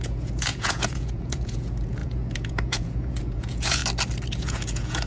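Wax-paper wrapper of a baseball card pack crackling and tearing as it is peeled open by hand, in scattered sharp crinkles, loudest just under a second in and again about four seconds in.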